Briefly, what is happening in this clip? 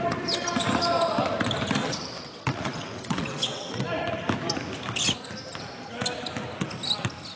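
Indistinct voices calling out over basketballs bouncing on a hardwood court, echoing in a large empty arena.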